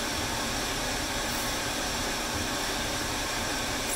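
Steady, faint hiss of background noise with no distinct event in it.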